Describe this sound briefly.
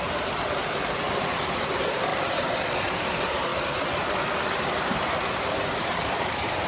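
Model diesel locomotive in New York Central livery running on track close to the microphone: a steady rolling rush of wheels and motor that holds level for the length of the run.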